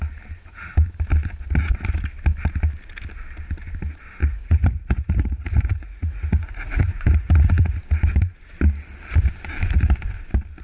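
Scott Gambler 10 downhill mountain bike clattering over a rough, rocky dirt trail, heard from a helmet-mounted camera: a steady low rumble with frequent, irregular sharp knocks and rattles as the bike hits rocks and bumps.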